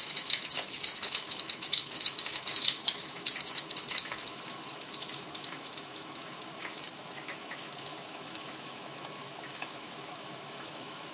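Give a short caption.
Breaded oysters deep-frying in hot oil.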